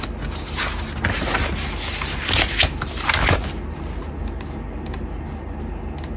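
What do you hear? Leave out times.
Desk handling sounds: a tablet case and a fabric pencil pouch being moved about.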